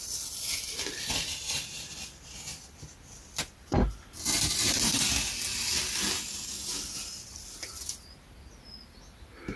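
Masking tape being peeled off a painted board: a noisy tearing sound in two spells, the second and louder one starting about halfway through and stopping suddenly near the end.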